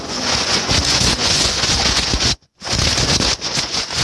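Loud rushing, rumbling noise on a phone microphone in two long bursts with a brief break about two and a half seconds in, like air blowing across the microphone.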